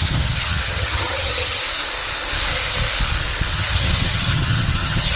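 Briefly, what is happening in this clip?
Makita cordless hedge trimmer running with its blades cutting through a leafy hedge: a steady, high hissing buzz.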